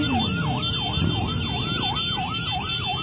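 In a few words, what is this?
siren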